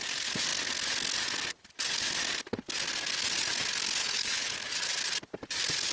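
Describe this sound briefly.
Aerosol spray can hissing as coats of spray paint and clear lacquer go onto a board.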